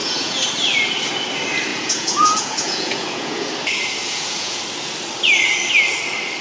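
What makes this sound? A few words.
bird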